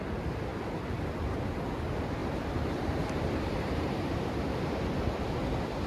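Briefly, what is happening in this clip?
Low ocean surf breaking and foamy swash washing up the sand right around the microphone.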